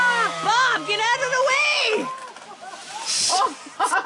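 People screaming and shrieking with high, wavering voices as a tree being felled comes down, over a low steady hum that stops a little under two seconds in. The voices die away about two seconds in, and a short burst of noise follows near the end.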